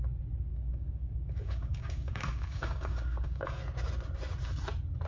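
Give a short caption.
Paper sticker sheets rustling and crinkling as they are handled.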